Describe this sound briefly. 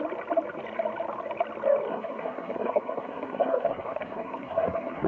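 Shallow stream gurgling and trickling over stones.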